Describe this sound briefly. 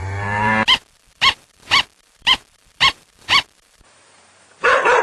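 A series of animal calls: a low cow moo rising in pitch.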